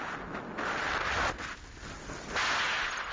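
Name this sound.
wind noise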